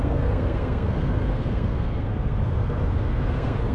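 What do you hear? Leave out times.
Motorcycle engine running at a steady speed during a ride, with wind rushing over the microphone.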